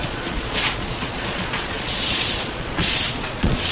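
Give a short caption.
Paper napkin being creased and smoothed by hand.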